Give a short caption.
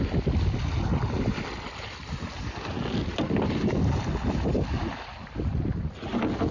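Water splashing as a bamboo pole is worked as a paddle through choppy sea, with wind buffeting the microphone.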